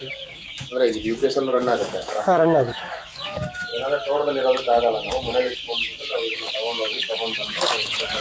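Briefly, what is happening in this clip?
A flock of young chickens peeping and clucking: a dense chorus of high cheeps with lower, wavering calls coming and going over it.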